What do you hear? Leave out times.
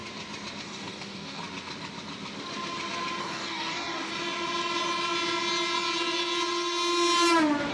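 Horn of a train crossing at speed on the next track.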